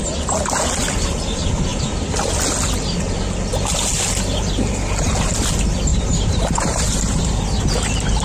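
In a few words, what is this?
fish splash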